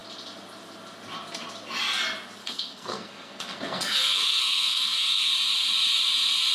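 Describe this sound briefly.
Haas Minimill CNC mill going through a tool change.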